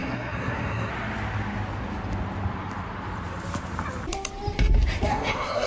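Steady outdoor background hum with a low rumble. Near the end, after a bump, a Shetland sheepdog gives short high whines, begging for food.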